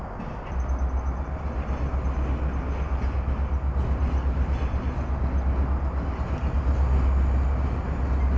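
Diesel locomotive of a Union Pacific maintenance-of-way train running as it rolls past, a strong, steady low rumble that starts about half a second in.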